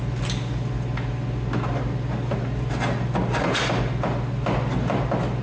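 Scattered clicks and knocks of hand work on plastic parts, loudest and thickest around three to three and a half seconds in, over the steady low hum of a furnace running.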